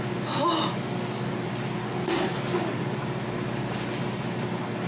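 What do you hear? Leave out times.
Inflated latex balloons being handled: faint rubbing and squeaks.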